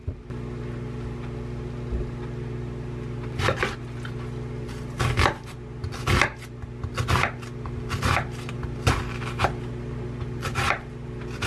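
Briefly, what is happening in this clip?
Chef's knife cutting an onion on a wooden cutting board: a few irregular knocks as it is sliced.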